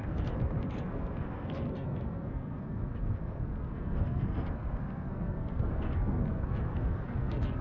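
Storm wind buffeting a GoPro's microphone in a steady low rumble, mixed with the noise of heavy rain and surf, with scattered sharp ticks through it.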